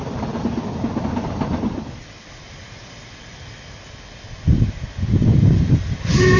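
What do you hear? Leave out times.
Narrow-gauge steam locomotive whistles.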